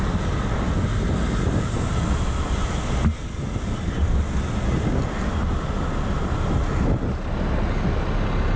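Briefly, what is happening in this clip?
Steady road traffic noise heard while riding a bicycle, under a heavy low rumble of wind on the microphone.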